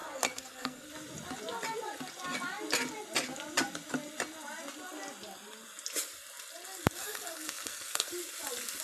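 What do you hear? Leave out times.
A metal spoon stirring and clinking in a small steel bowl, mixing spice powders into a wet paste. Behind it is a steady sizzle of green chillies frying in hot oil in a kadhai.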